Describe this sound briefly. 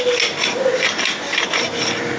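Light metallic clicks and scrapes of a steel shift fork and rail from a U-445 tractor gearbox being handled over the open housing.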